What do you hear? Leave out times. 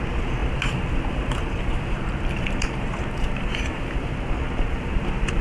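Mukbang eating sounds: fingers tearing into a deep-fried crispy pork leg, with many small clicks and taps of a spoon and plate, and chewing.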